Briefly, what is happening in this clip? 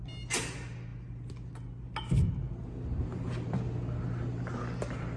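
A shop's glass door opening.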